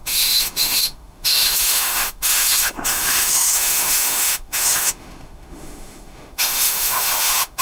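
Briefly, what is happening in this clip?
Gravity-feed airbrush spraying paint: a high hiss of air and paint that stops and starts many times in short bursts, with a few longer breaks.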